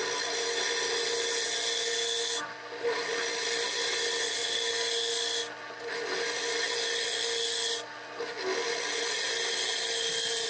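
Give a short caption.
A gouge cutting the bottom of a glued-up segmented wooden bowl spinning on a wood lathe.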